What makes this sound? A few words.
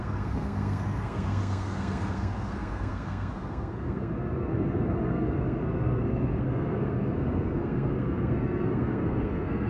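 subway train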